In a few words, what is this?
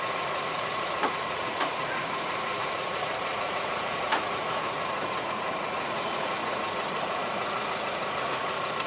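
motor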